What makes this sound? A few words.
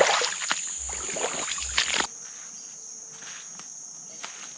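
wading footsteps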